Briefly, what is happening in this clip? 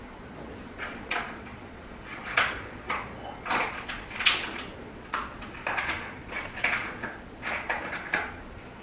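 Spoon clinking and scraping against metal bowls and cat food tins as wet food is dished out, in short irregular clatters with brief pauses between them.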